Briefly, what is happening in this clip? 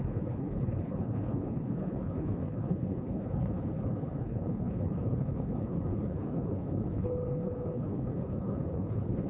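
Airbus A320 jet engines at high thrust heard from inside the cabin over the wing as the airliner climbs away just after liftoff: a loud, steady rush of engine and air noise with a constant high whine.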